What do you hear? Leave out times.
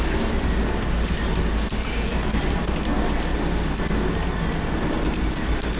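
Computer keyboard typing.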